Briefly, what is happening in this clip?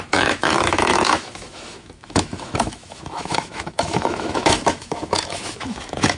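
Cardboard packaging being torn open by hand along a perforated edge and handled: irregular scraping, tearing and tapping of card.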